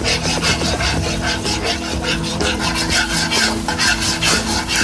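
Metal spatula scraping and stirring scrambling eggs in a hot oiled pan: quick repeated scraping strokes over a light sizzle of frying egg.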